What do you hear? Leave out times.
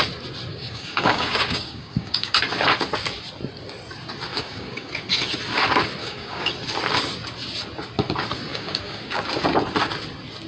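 Paper pages of a handmade ring-bound book being turned by hand.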